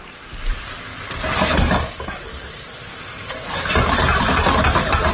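Wooden spoon stirring saucy spaghetti and grated cheese in a wok: wet noodles squelching and scraping against the pan, with a few knocks at first and steadier, louder stirring from about two-thirds of the way in.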